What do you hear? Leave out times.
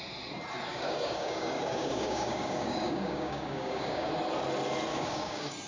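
Steady, busy hall noise with indistinct voices in the background.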